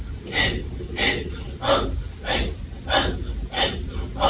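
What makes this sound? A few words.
breathing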